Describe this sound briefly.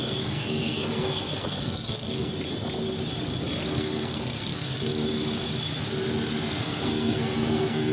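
Small single-cylinder motorcycle engines, a Honda CG 160 Fan among them, running in a group at street speed, with wind on the microphone.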